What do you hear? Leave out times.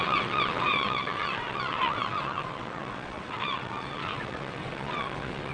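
A large flock of birds calling, many short overlapping calls at once.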